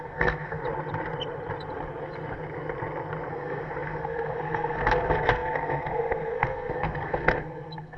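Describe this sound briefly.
LGB G-scale model train running, heard from a wagon: the locomotive's electric motor and gears hum steadily while the wagon wheels click irregularly over the rail joints.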